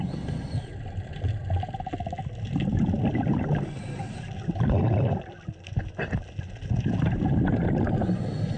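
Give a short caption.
Scuba diver breathing underwater through a regulator.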